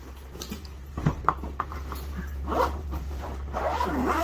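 Zipper of a nylon handgun case being pulled open in a couple of strokes, its pull giving a sweeping pitch, after a few light clicks of handling.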